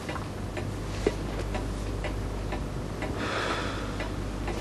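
Clock ticking about twice a second in a quiet room, with a brief soft hiss about three and a half seconds in.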